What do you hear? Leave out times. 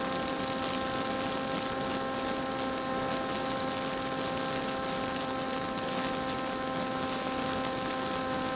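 Electric motor and propeller of a folding PopWing flying wing running at a steady throttle, heard from the onboard camera as a constant, even-pitched whining hum over a hiss of wind rush.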